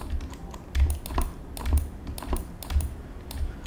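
Irregular clicking and tapping of computer keys and mouse at a desk, with soft low thumps in between.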